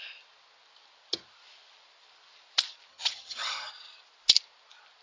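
Small dry twigs snapped by hand for stove kindling: four sharp cracks spread over a few seconds, the last the loudest, with a brief rustle of handled sticks between them.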